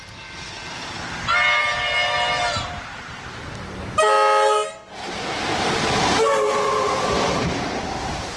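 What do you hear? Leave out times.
RVB three-chime horns on Comeng suburban electric trains sounding a series of short toots and longer blasts, with the running noise of approaching trains in between.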